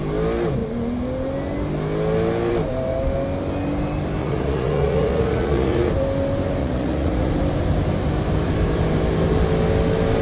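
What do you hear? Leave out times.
Porsche 911 Turbo S (991.2) twin-turbocharged 3.8-litre flat-six, heard from inside the cabin, launching from a standstill and pulling at full throttle through its PDK gearbox. The engine note climbs and drops back with each upshift.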